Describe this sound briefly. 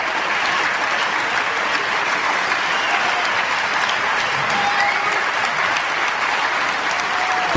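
Audience applauding steadily between points.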